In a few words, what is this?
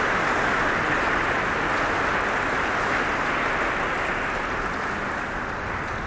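applause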